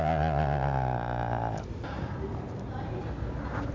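A man's long, wavering vocal noise, a comic warbling yell made with his tongue out to put the batsman off, lasting until a little under two seconds in; after it the sound drops to a lower, noisy background.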